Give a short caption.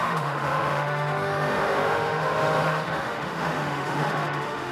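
Ligier JS P320 LMP3 prototype's Nissan V8, heard from inside the cockpit, pulling hard through the gears with stepped upshifts.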